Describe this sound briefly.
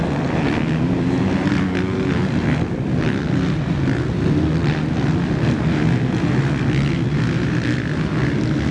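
Motocross bikes' engines revving as the riders race over the jump and past in a pack, the pitch rising and falling with the throttle.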